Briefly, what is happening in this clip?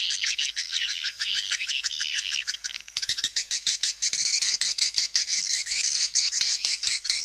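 Swiftlet calling sound, the lure call played to draw swiftlets into a swiftlet house: dense, rapid, high twittering chirps.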